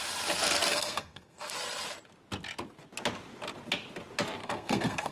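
A cordless power driver runs twice, backing out the screws of the dash's HVAC control panel. This is followed by a string of sharp plastic clicks and snaps as the climate control module is worked loose and pulled out of the dash.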